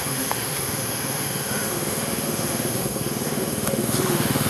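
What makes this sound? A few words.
outdoor ambience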